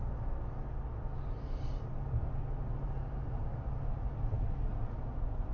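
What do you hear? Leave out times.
Steady low rumble of background noise.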